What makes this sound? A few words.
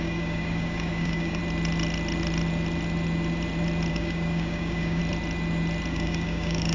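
hum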